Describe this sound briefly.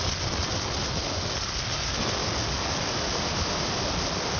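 Steady wind rushing over a phone microphone on a moving motorbike, with motorbike and road noise underneath.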